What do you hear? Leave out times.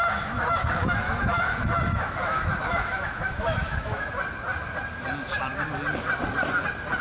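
A flock of Canada geese honking, many calls overlapping with no break, over a low rumble that comes and goes.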